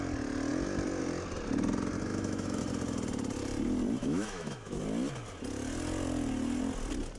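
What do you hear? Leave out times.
KTM dirt bike engine revving up and falling back again and again as the bike is throttled up a rocky climb, with clatter of the bike over the rocks.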